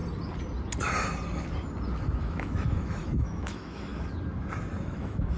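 Footsteps and small knocks of someone walking along a paved outdoor path while carrying a phone camera, over a low outdoor rumble, with a few scattered thumps.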